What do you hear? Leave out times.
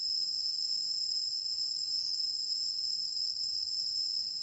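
Forest insect chorus: a loud, steady high-pitched buzz.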